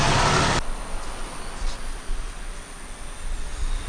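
Outdoor noise beside a road: a steady hiss with traffic rumble that cuts off abruptly about a second in, leaving an uneven low rumble.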